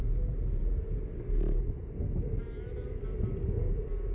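Rumble of wind on the microphone and city traffic, including a city bus, heard from a moving bicycle, with one sharp knock about one and a half seconds in.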